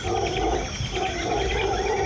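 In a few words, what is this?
animal call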